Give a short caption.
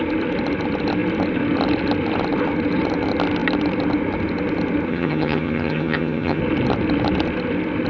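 Steady rumble and rattle of a bicycle rolling along a paved path, picked up by a camera mounted on the bike, with frequent small clicks and knocks from bumps in the surface.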